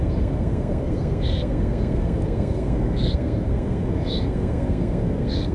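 Northern cardinal giving short, sharp chip calls, five in the span, roughly one every one to two seconds, over a steady low background rumble.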